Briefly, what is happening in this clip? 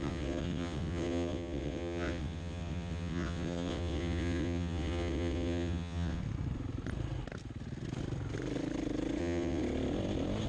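Dirt bike engine running hard as it is ridden off-road, its note rising and falling as the throttle opens and closes.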